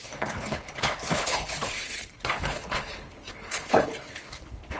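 Quick metallic clinks, rattles and knocks from things being handled while a wardrobe door is pulled open, with a sharp clink about four seconds in.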